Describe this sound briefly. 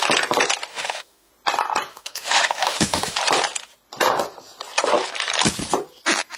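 Blue kinetic sand being squeezed, pressed into a plastic mould and torn by hand.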